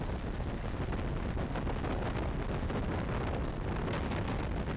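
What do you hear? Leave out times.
Motorcycle riding at road speed: heavy wind rushing over the bike-mounted microphone.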